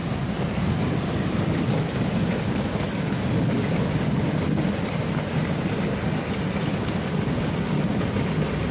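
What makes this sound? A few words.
rain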